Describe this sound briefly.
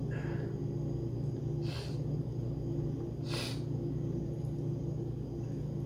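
Steady low room hum.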